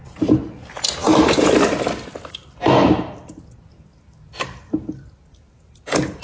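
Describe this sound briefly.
Water splashing into a stainless steel pressure cooker pot.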